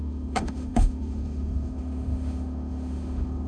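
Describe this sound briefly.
Angle grinder with a thin cutoff wheel cutting stainless steel tubing.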